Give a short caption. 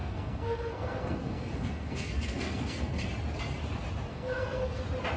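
Freight train cars rolling past with a steady rumble and the clickety-clack of wheels over rail joints.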